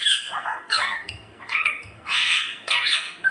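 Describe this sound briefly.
Indian ringneck parakeet giving loud squawks and chirps, some gliding in pitch and some raspy, in short bursts.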